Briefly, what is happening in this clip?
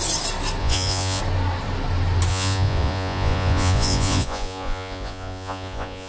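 Wire whisk stirring and scraping a thickening coconut milk and corn flour mixture in a nonstick saucepan, in quick irregular strokes against the pan.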